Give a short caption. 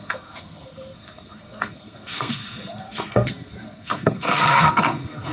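A cleaver knocking on a thick wooden chopping block in irregular single strokes as bell peppers are sliced.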